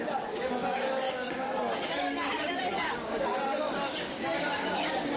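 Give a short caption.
Steady background chatter of many voices, with a few sharp knocks of a heavy knife chopping through fish on a wooden block.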